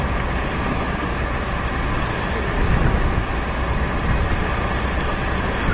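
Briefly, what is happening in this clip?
Steady low rumble of a sportfishing boat's engine at sea, with an even hiss of wind and water over it.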